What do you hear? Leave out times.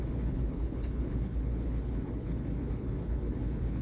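Semi truck running steadily at road speed: a continuous low rumble of diesel engine and road noise.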